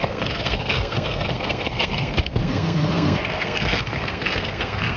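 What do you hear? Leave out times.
LEGO train running along plastic track as heard from a camera riding on it: a continuous running rattle from the small motor and wheels, with frequent sharp clicks.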